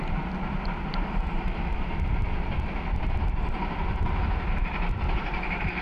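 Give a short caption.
Shay geared steam locomotive slowly climbing a steep grade, its exhaust and running gear going steadily and loud.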